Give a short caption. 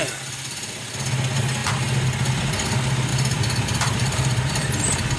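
Small engine of an antique-replica amusement-ride car running at low speed.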